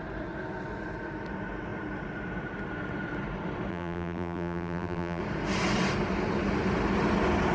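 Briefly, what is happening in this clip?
ČD class 460 electric multiple unit arriving and slowing into the stop, its running noise growing steadily louder as it approaches.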